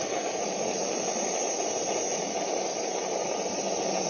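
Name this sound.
gas stove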